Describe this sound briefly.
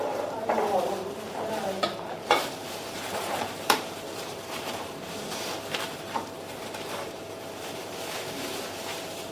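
Wooden chopsticks stirring squid pieces and clinking against glass and ceramic bowls during egg-dipping, with several sharp clinks scattered through, over a faint steady hum.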